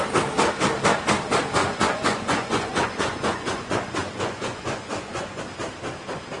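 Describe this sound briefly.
Reading T-1 4-8-4 steam locomotive No. 2102 working hard, its stack talk a rapid, even run of exhaust chuffs.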